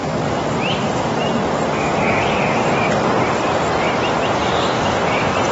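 Steady wind noise, with small birds chirping several times in short high rising notes.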